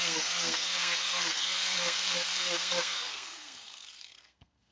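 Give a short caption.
Angle grinder with a sanding disc grinding down wood, its motor pitch wavering as the disc bites and eases off.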